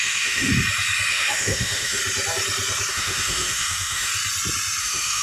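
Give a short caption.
A loud, steady hiss.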